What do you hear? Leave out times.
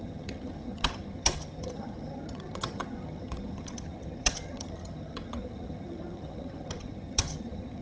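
Computer keyboard typing: irregular, scattered keystrokes with pauses between short runs, over a steady faint background hum.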